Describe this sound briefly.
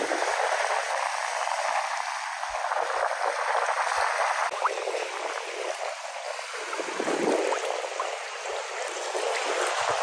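Water washing and gurgling in uneven surges, with a fine crackle throughout.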